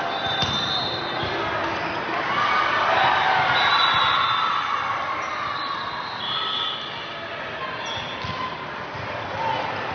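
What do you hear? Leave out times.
Indoor volleyball tournament din in a large echoing hall.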